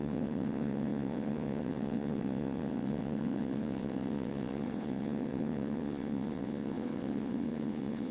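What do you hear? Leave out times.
Jet airliner engines: a steady rushing noise with a whine that slowly rises in pitch.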